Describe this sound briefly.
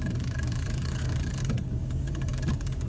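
Boat engine running steadily at trolling speed, a constant low drone.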